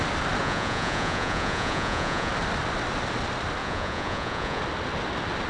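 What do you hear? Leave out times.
Airflow rushing steadily over the wing-mounted camera's microphone in flight on a HobbyKing Walrus RC plane.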